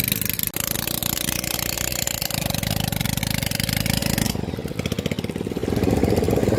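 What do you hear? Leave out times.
A small engine running steadily, with water splashing as hands grope through shallow muddy water.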